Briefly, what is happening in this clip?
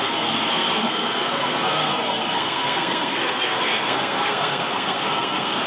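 Steady babble of many voices in a large, busy hall, with no single speaker standing out.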